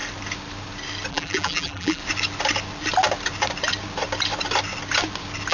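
Scattered light metallic clicks and knocks as the cut-open rotary compressor's pump and rotor assembly is handled and shifted, over a faint steady hum.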